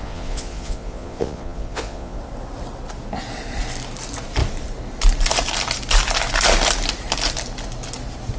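Foil wrappers of 2015 Bowman baseball card packs crinkling and tearing as the packs are handled and ripped open, a dense crackling burst from about five seconds in lasting a couple of seconds, after a few light ticks.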